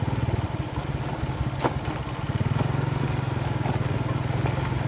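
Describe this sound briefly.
Motorbike engine running steadily on the move.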